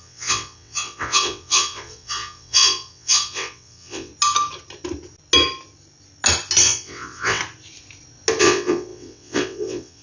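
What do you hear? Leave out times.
Countertop blender grinding demerara sugar to make it finer.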